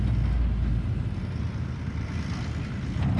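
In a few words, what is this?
garbage truck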